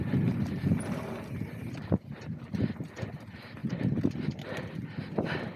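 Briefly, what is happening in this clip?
Mountain bike descending a rough dirt and root trail at speed: tyres rumbling over the ground, with frequent knocks and rattles from the bike.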